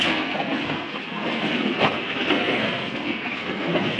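Waves sloshing and slapping against the rock and the kayak inside a sea cave: a steady wash of water with a couple of sharper slaps.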